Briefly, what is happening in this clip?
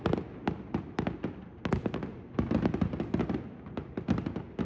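Aerial fireworks bursting in the sky.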